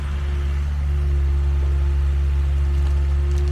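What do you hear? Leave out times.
Mini excavator's diesel engine running steadily while it works.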